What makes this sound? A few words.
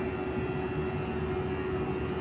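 industrial machinery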